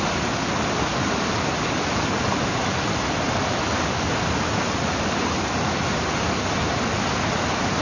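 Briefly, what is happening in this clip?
A small creek swollen by heavy rain, running fast over rapids. The water makes a steady, unbroken rush with no change in level.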